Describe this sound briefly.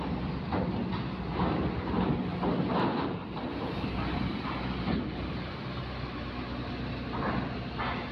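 Diesel trucks and a bus running as they drive off a ferry's bow ramp onto steel grating.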